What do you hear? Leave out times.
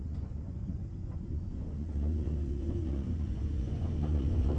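A litter of puppies whining.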